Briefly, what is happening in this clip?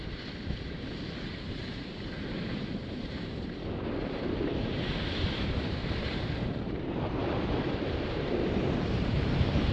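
Wind rushing over a helmet camera's microphone during a fast downhill ski run, with the scrape of edges on groomed snow.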